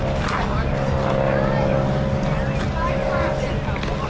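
A steady, even mechanical hum like an idling engine runs under faint distant voices of players and spectators calling out, with a single sharp snap about half a second in.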